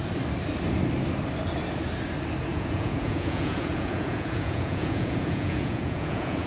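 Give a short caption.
Norfolk Southern freight train rolling past at steady speed: a continuous noise of wheels and cars on the rails, with faint scattered clicks.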